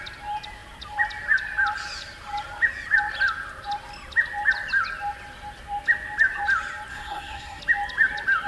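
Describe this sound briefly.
Birds calling in a nature ambience.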